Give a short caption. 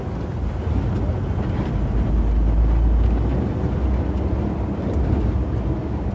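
Outdoor location sound.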